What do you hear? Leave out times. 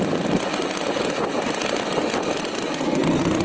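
Large two-stroke chainsaw running in a chainsaw mill, ripping a lengthwise slab cut through a log, its tone shifting now and then through the cut.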